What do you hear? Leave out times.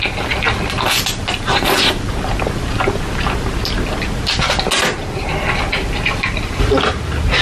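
A person slurping up creamy fettuccine alfredo noodles and chewing them wetly, with several loud slurps among the smacking and mouth clicks.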